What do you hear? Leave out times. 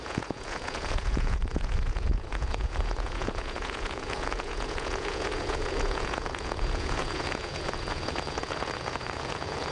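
Steady hiss of heavy rain over the low rumble of a Boeing 787-8's Rolls-Royce Trent 1000 jet engines at low power as the airliner taxis on a wet runway.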